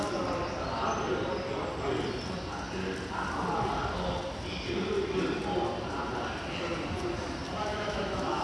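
Echoing speech on a covered railway station platform, with clopping footsteps on the hard platform floor.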